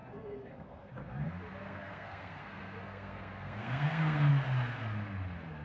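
A car engine being revved twice: a short light rise in pitch about half a second in, then a louder rev near the middle that climbs and falls away before the end.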